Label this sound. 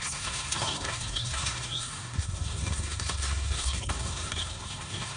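duckling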